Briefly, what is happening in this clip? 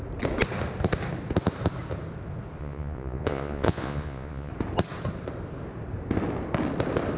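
Fireworks display: aerial shells bursting overhead one after another.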